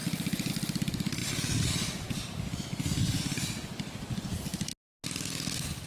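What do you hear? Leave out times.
Small air-cooled go-kart engine starting and running as the kart drives off across the yard.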